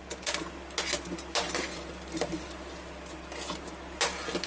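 Steel spoon clinking and tapping against a stainless steel mixer jar as watermelon chunks are scooped off a plastic chopping board and dropped in: a run of irregular sharp clicks, a few louder than the rest.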